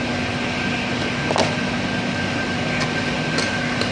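A single sharp knock on a stainless steel worktable about one and a half seconds in, ringing briefly, as something hard is set down during durian flesh packing. A few faint clicks follow, all over a steady mechanical hum with a faint high whine.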